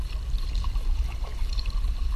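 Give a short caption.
Kayak paddle strokes in the water, with water trickling and dripping off the blade in scattered small splashes, over a low steady rumble on the small camera's microphone.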